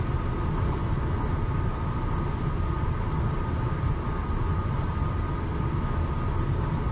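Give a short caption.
Road and engine noise of a car driving at highway speed, heard from inside the car: a steady low rumble with a faint steady whine above it.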